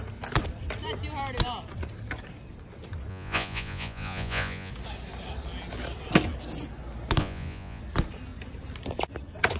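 BMX bike on a concrete skatepark ledge: its tyres and frame knock and clatter on the concrete as it hops and lands, a string of sharp, irregular knocks over a low steady hum.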